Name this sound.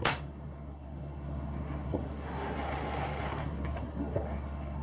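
firecracker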